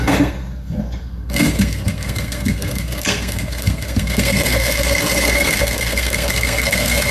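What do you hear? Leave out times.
Sewing machine stitching a seam through tulle and satin bias binding.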